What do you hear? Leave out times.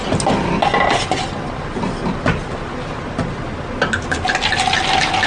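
White wine poured from a glass bottle into a styrofoam cup.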